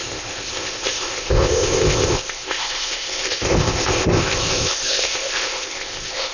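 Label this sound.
meat sizzling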